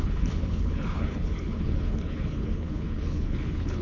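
Outdoor market-square ambience: people's voices and footsteps on paving over a steady low rumble.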